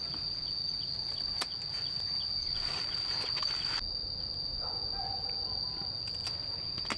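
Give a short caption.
Insects singing one steady, unbroken high-pitched tone, with scattered short clicks and rustles over it.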